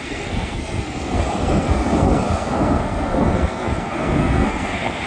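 Small ocean waves breaking on a sandy beach and washing up the shore, swelling louder about one and a half seconds in and easing off again, with wind rumbling on the microphone.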